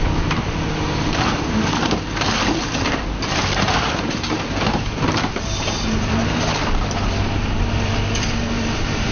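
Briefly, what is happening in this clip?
Hyundai HX180 excavator running steadily under load. Irregular metal crunching and scraping sound as its grab tears parts out of a car body held in the VRS clamp.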